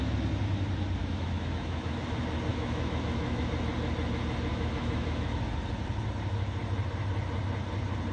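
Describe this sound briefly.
Class 04 diesel shunter's Gardner eight-cylinder diesel engine idling steadily as it warms up after a few months out of use.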